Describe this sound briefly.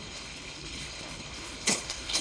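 Metal shovel scraping and chopping into dry, clumpy earth: irregular scrapes and clinks, some strokes sharper and louder than others.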